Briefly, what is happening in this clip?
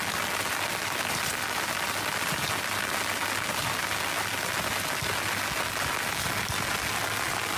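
Light drizzle falling: a steady faint hiss with a few scattered small ticks.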